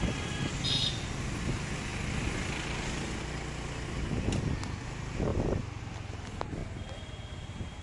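Motorcycle engine running steadily with wind and road noise while riding through traffic. Other vehicles pass, the noise swells for about a second around the middle, and a short high beep sounds early on.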